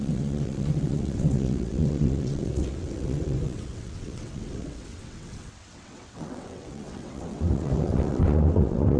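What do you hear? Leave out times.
Thunder rolling over steady rain.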